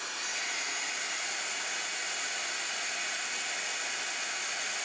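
Handheld embossing heat tool blowing a steady rush of hot air, melting a second coat of silver embossing powder on chipboard hearts. It grows a little louder about half a second in.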